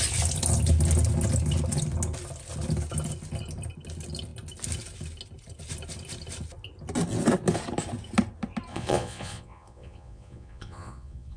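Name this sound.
water tap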